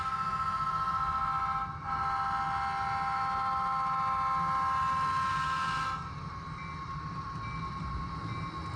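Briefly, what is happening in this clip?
Sound-decoder diesel horn of an HO-scale PRR SD45 model blowing three blasts, the last two long.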